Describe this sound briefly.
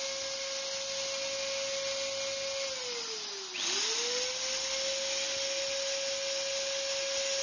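Electric hand drill boring holes into a plywood board, its motor whining at a steady pitch.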